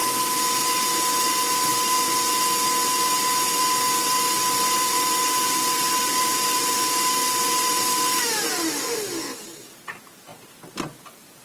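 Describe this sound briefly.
Electric mixer beating banana bread batter.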